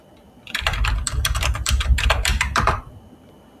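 Computer keyboard typing: a quick run of a dozen or so keystrokes that starts under a second in and stops about three seconds in, as the command "trimmomatic" is typed into a terminal and entered.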